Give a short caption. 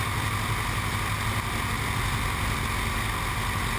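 A light high-wing aircraft's piston engine and propeller drone steadily under rushing air through the approach and landing roll.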